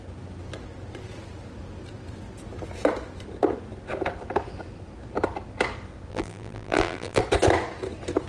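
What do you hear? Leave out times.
Cardboard and foam packaging being handled and torn open: dense, scratchy rustling and crinkling.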